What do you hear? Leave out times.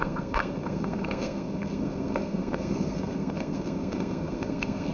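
Light handling clicks as Phillips head screws are backed out of the dishwasher's plastic control console with a screwdriver.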